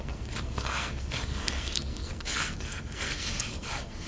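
Hands creasing the fold of a spine-wrap pamphlet binder: a series of short paper-and-card scraping rubs as the fingers slide along the crease.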